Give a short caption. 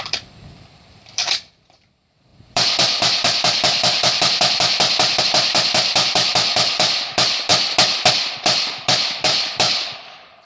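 Suppressed Bushmaster ACR rifle in rapid semi-automatic fire.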